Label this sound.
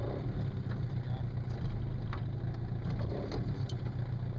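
outboard motor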